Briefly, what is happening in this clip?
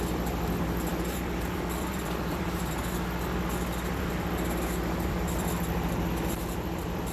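A 50W CO2 laser engraver running an engraving pass at low power: a steady mechanical hum from the machine as its gantry moves the laser head.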